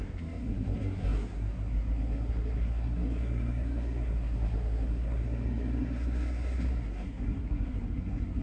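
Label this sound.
bus engine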